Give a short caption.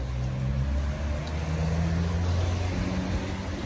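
A road vehicle's engine running as it passes close by.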